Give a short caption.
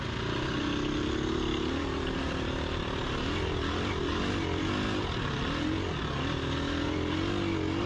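Dirt bike engine running on a trail ride, its pitch rising and falling repeatedly as the throttle is worked.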